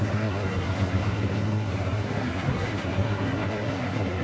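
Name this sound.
freight train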